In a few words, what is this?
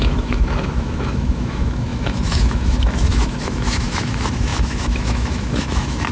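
baked cornstarch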